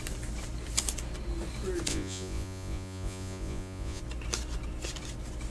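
Trading cards and their plastic sleeves being handled: scattered light clicks and rustles over a steady low hum.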